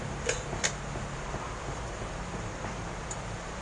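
Two light metallic clicks in quick succession, then a fainter one, as a ceiling-fan motor's stator and housing are handled on a threaded steel rod, over steady background noise.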